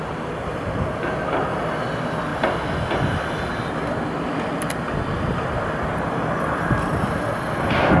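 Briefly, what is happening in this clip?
Boeing 747-400F's four jet engines on final approach and landing.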